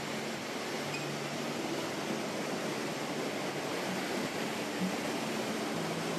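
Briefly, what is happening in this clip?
Ocean surf: a steady wash of waves breaking on the beach.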